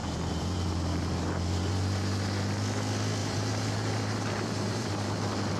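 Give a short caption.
Yamaha WR125R's single-cylinder four-stroke engine running steadily as the motorcycle rides over a gravel track, with its note swelling a little with the throttle now and then. Tyre and wind noise run underneath.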